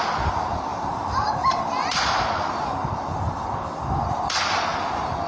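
A ground-launched firework firing shots into the air: three sharp launches about two seconds apart, each trailing off, over a steady hiss from the firework burning.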